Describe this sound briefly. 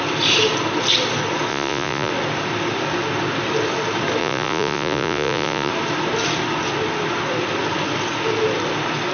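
Sweet potato slices frying in oil in a pan, a steady sizzle with a few brief taps and scrapes as a spatula turns them.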